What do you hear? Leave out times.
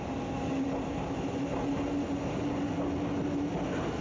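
Nankai Kōya limited express electric train pulling out of the station and running past, with a motor hum rising in pitch as it accelerates and wheels clicking over the rail joints.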